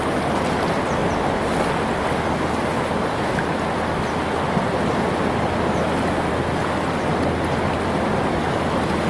石門區德茂里, New Taipei City - the waves
at the seaside, Sound of the waves
Zoom H2n MS+XY
New Taipei City, Taiwan, 17 April